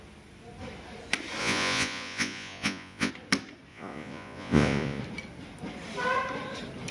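A run of sharp clicks from hand-tool work on an electric scooter's rear shock-absorber mount, as a long screwdriver turns a bolt, then a heavier thud about halfway through.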